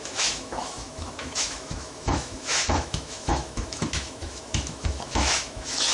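Hands kneading soft, rested dough on a worktop: a run of soft, irregular thuds as the dough is pressed and folded, roughly every half second to a second.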